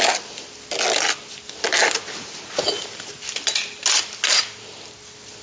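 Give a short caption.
Steel brick trowel scraping and slapping mortar as clay bricks have their head joints buttered and are set into a mortar bed.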